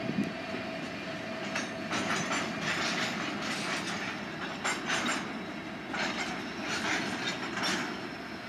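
Union Pacific freight train's hopper and tank cars rolling past: a steady rumble of steel wheels on rail with irregular clacks, easing off in the last couple of seconds as the train moves away.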